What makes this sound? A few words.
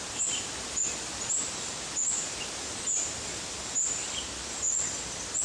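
animal chirps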